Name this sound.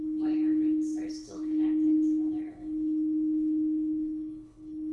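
singing bowl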